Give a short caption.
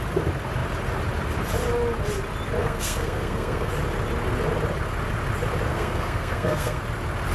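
Heavy diesel engine of earthmoving machinery running loud.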